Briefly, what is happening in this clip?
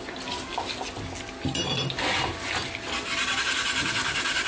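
Garlic cloves grated on a flat handheld metal grater: a fast, steady rasping scrape.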